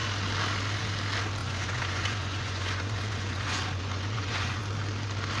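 Keema and boiled pasta sizzling gently in a nonstick frying pan while being stirred with a silicone spatula, with soft scrapes from the stirring every second or so, over a steady low hum.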